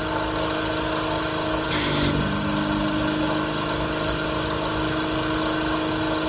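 Vacuum pump of a home-made desoldering rig running with a steady hum; about one and a half seconds in, a brief hiss of air rushing into the nozzle as the valve is opened to suck up molten solder, and the pump's note shifts just after it.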